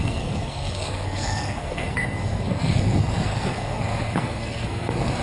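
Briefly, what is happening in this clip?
Electric 1/8-scale RC off-road buggies racing, their motors giving a faint whine that rises and falls as they accelerate and brake.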